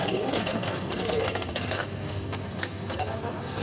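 Voices talking in the background over irregular clicks and rattles from a fire-gutted scooter being wheeled by hand, its charred loose parts knocking as it moves.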